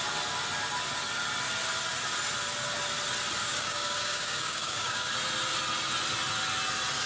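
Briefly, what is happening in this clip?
Band sawmill blade cutting lengthwise through a large pine log on the carriage: a steady, even sawing hiss over the running mill machinery.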